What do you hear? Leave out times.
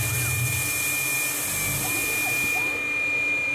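CNC-converted PM-30 benchtop milling machine running.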